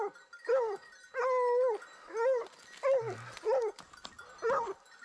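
Hunting hound baying: about eight loud, short yelping bays in quick succession, one drawn out longer about a second in.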